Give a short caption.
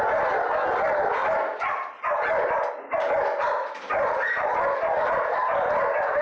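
Many kennelled shelter dogs barking and yipping at once, overlapping without a break.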